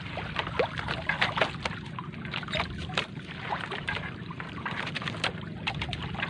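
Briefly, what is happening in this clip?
Wet three-ply gill net being hauled by hand over a wooden boat's gunwale: water splashing and dripping off the mesh, with many small sharp clicks and knocks, over a steady low rumble.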